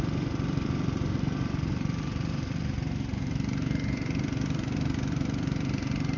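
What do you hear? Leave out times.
1998 Yamaha R6 race bike's 600 cc inline-four engine idling steadily through an aftermarket Power Tech end can, with no revving.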